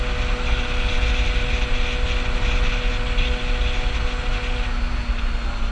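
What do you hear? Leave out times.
Peugeot 103 moped's small two-stroke single-cylinder engine running at a steady cruising pace, with wind noise on the microphone.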